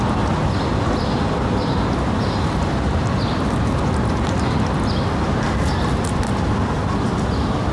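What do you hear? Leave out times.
A young gull pecking at food on a tray, its beak tapping now and then against the tray and ledge, over a steady low rumble of wind on the microphone.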